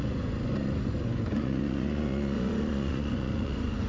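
Quad bike (ATV) engine running at fairly steady revs, its pitch wavering a little.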